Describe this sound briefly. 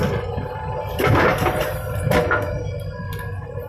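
JCB 3DX backhoe loader's diesel engine running as the arm swings and the bucket digs into earth, with a steady low rumble and about five sharp knocks and thuds from the bucket and soil.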